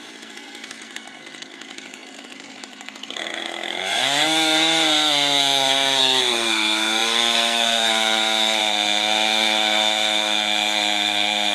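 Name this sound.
chainsaw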